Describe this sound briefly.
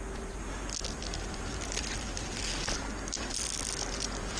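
Tree climber's spiked climbing spurs and boots scraping and biting into pine bark, with irregular scratchy rustles and short clicks of harness and rope gear as he moves down the trunk.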